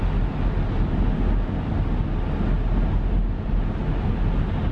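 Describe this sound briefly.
Steady road noise of a car driving on a highway, a low rumble of tyres and engine heard from inside the car.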